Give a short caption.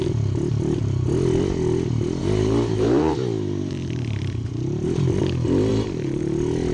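Mini bike engine running under the rider's throttle, its pitch rising and falling several times as it is revved up and let off.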